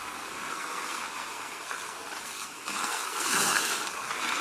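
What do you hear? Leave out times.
Ocean surf breaking on a beach.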